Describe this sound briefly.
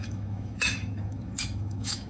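Knife and fork clicking and scraping against a plate while slicing roast turkey breast, a dozen or so light, irregular clicks. A faint low hum runs underneath.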